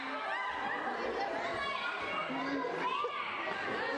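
A group of young children chattering and calling out over one another, several voices at once.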